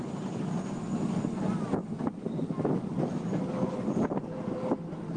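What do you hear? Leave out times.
Red Bernina train running, heard from aboard an open carriage: a steady rumble of wheels on rail, broken by irregular clicks and knocks from the track.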